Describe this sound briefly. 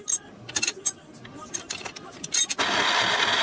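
Milling machine spindle running steadily in three stretches.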